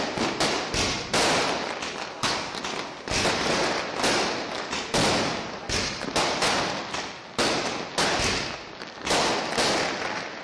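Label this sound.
firecracker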